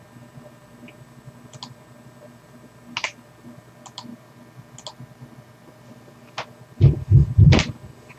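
Sparse computer mouse clicks, several in quick pairs, with a few louder knocks about six and a half to seven and a half seconds in.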